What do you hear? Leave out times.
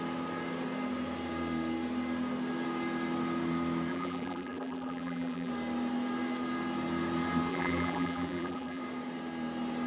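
2007 Eureka High Filtration commercial upright vacuum cleaner running steadily as it is pushed back and forth over carpet, its motor hum shifting slightly with each stroke.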